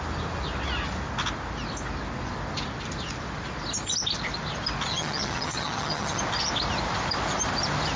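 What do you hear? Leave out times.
Small birds in a mixed finch and softbill aviary giving scattered short, high chirps and calls over steady background noise.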